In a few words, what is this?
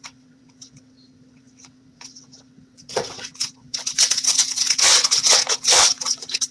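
card pack wrapper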